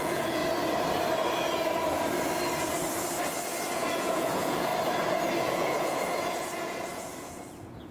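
Freight train of autorack cars rolling past close by, the wheels squealing with several steady held tones over the rattle of the cars. Near the end the sound falls away to a much quieter rumble.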